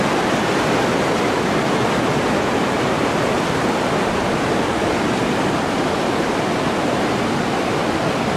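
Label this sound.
river cascade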